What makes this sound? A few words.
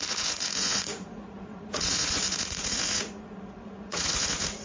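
welder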